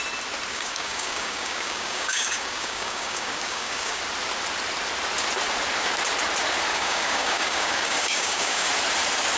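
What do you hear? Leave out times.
Steady rain falling on a tent shelter's fabric roof, heard from inside.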